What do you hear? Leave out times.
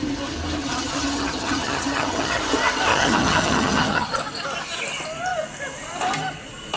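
High-level toilet cistern flushed by its pull chain.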